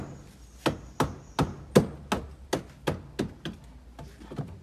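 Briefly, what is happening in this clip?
A power saw cutting through wooden boards in three bursts.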